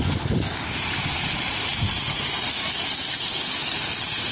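Fountain water jets splashing and gushing into the pool in a steady rush that grows fuller about a second in.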